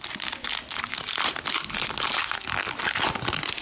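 Trading-card pack wrapper being crumpled in the hand: a dense run of irregular crinkling and crackling.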